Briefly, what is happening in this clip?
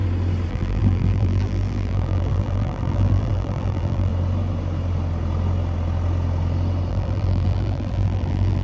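JCB 3DX backhoe loader's diesel engine running steadily with a deep hum.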